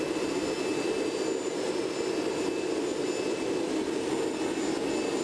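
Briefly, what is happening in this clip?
Steady running of a small aircraft gas turbine, the 737's auxiliary power unit, with a deep rush under a high steady whine.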